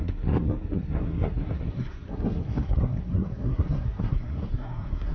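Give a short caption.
Wind buffeting an action camera's microphone while skiing downhill, a loud steady rumble.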